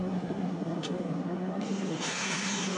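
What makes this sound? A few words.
drill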